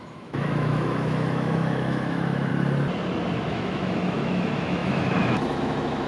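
Street traffic with a motor vehicle engine running close by, a steady low hum that comes in abruptly about half a second in over quieter street ambience. A short sharp click near the end.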